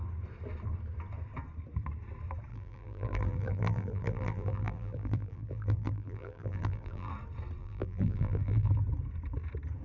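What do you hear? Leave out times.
Rushing water and wind aboard a sailing 18ft skiff, picked up by cameras mounted on the boat.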